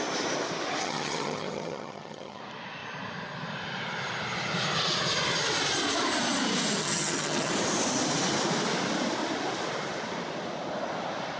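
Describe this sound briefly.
A steady low hum.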